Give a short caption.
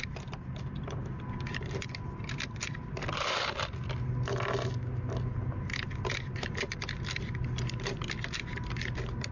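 Loose brass pistol cartridges clinking and rattling as they are picked out of ammo cans and loaded into a magazine, with many small metallic clicks.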